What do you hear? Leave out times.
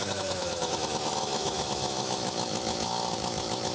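Echo CS-310 chainsaw's small two-stroke engine running steadily after it has just come back to life on the starter pull.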